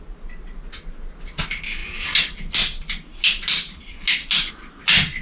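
A run of sharp, irregular clicks and snaps from a hand tool working on a PVC drain pipe, growing louder about one and a half seconds in.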